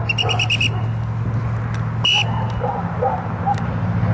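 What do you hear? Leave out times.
Dog-training whistle: a quick run of about six short pips.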